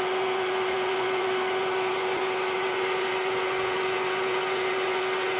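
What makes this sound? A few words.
blender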